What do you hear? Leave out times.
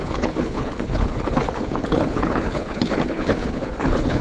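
Mountain bike riding over a rough trail: a steady rushing noise of tyres and air, broken by frequent short rattles and knocks from the bike.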